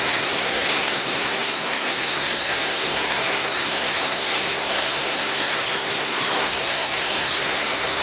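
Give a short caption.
Heavy hailstorm: hail and rain pelting down together in a dense, steady hiss that never lets up.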